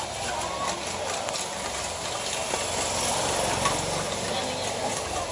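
Busy market-street ambience: a steady wash of background noise with faint voices, and a low rumble that swells and fades in the middle.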